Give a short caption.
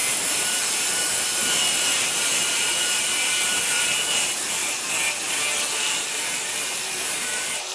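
Electric angle grinder running against steel, grinding and polishing the welded tool sculpture's tail to a shine.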